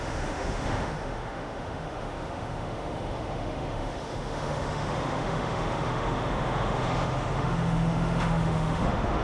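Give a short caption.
Heavy diesel tow truck running.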